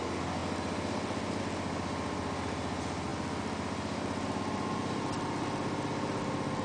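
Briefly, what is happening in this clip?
Dump truck's diesel engine running while the truck drives a rough dirt road, heard from inside the cab.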